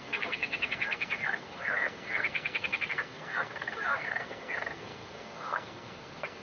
Ptasi Raj, Gdańsk, Poland - Grobla żaby / frogs
Grobla żaby / frogs rec. Rafał Kołacki